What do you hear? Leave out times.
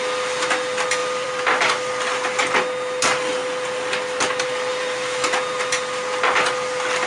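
A steady hum with scattered light clicks and taps.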